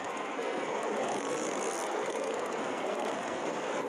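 Steady noise of road traffic crossing the bridge overhead.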